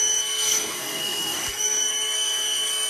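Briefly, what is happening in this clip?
Milwaukee M18 2-gallon cordless wet/dry vacuum running with a steady high whine, its note shifting briefly now and then.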